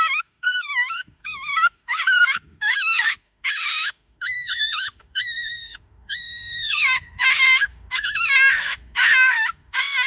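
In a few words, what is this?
puppy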